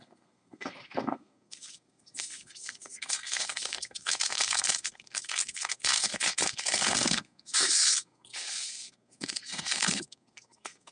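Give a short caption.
The wrapper of a trading-card pack being torn open and crinkled by hand.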